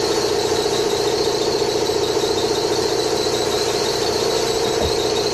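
Compressed air being blown into a 2018 Toyota Corolla's cooling system to push the coolant out of the engine block through the thermostat passage: a steady whistling whine with a fast, even flutter.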